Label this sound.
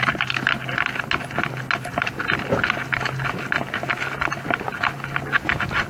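dog footsteps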